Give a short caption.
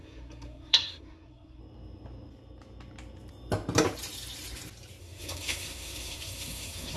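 Dishes knocking and clattering in a kitchen sink.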